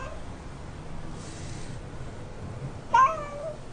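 A tabby-and-white domestic cat meowing twice: a short rising meow at the start and a second, slightly longer meow about three seconds in.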